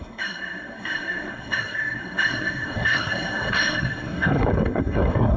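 NJ Transit bilevel commuter train arriving: its bell rings steadily, struck about once every two-thirds of a second. Then, near the end, the leading cab car passes close by with loud wheel and air noise.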